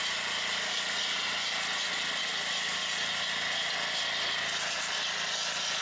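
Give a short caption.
Kalis power weeder's 5 hp Greaves Cotton single-cylinder diesel engine running steadily under load, its front rotary blades churning soil and throwing it up into ridges.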